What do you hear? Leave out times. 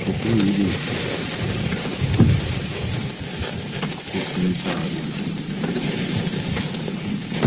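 Food sizzling over charcoal on a grill, a steady hiss with scattered small crackles and a few sharper clicks or knocks.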